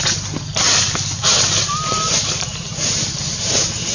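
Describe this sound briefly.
Crackling and rustling of dry leaf litter, many small sharp clicks, with about half a dozen short rising chirps scattered through it and a steady low hum beneath.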